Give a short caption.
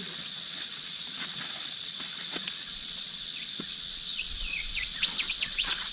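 Steady high-pitched drone of insects that does not let up, with scattered faint clicks and rustles beneath it.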